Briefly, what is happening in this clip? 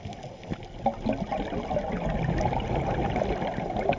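Underwater sound through a diver's camera.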